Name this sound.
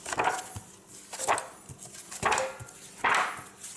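book pages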